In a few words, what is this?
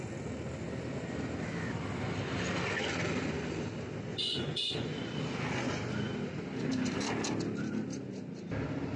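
traffic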